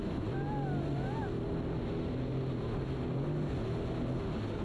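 Jet ski engine running steadily, its note rising and falling slightly, over a constant rush of water and wind. A short wavering high tone comes through about a second in.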